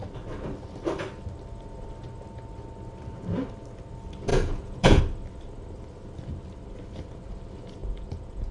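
A few irregular bumps and knocks, the loudest two close together about four to five seconds in, over a steady electrical hum.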